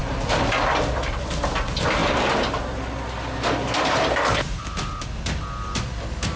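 Heavy diesel machinery running with a steady low rumble, broken three times by loud bursts of rushing noise. From about five seconds in, a vehicle's reversing alarm beeps steadily, a little more than once a second.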